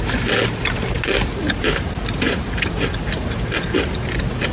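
A person chewing a mouthful of crunchy Indian snack mix, with irregular crisp crunches about three times a second.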